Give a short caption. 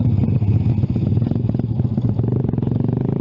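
Motorcycle engine running while riding.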